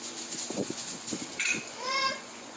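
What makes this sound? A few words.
toddler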